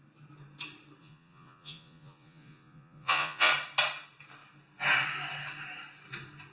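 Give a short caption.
Metal forks set down on a ceramic plate.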